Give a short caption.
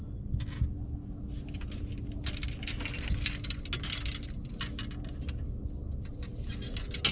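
A steady low rumble.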